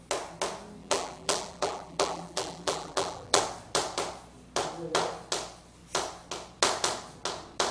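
Chalk writing on a blackboard: a steady run of short, sharp taps, about three a second, as each stroke of the handwriting strikes and scrapes the board.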